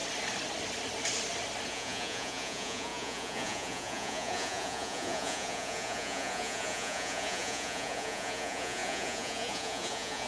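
Ice hockey rink ambience: a steady noisy din of skates scraping the ice and arena hum, with a couple of sharp clacks, about a second in and near the end.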